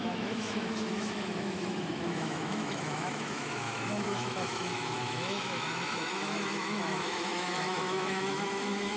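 A motor running steadily, its pitch wavering slowly up and down, under a woman's voice.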